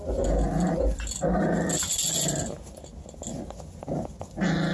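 Five-week-old beagle puppies growling in short bursts as they play-fight, with a brief hissing rustle about two seconds in.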